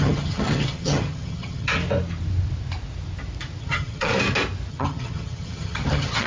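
Irregular clicks, taps and light rustles from handling small plastic gadgets and their packaging, with the loudest cluster of clicks about three and a half seconds in.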